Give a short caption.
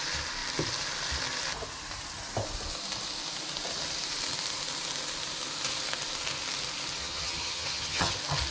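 Ground meat and vegetables sizzling in a nonstick frying pan while a spatula stirs them, scraping and knocking against the pan now and then.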